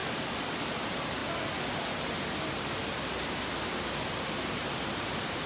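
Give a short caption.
A steady, even hiss at a constant level, with no distinct knocks or other events.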